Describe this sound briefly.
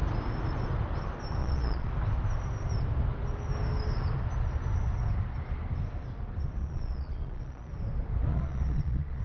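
City street traffic noise: a steady rumble of passing cars.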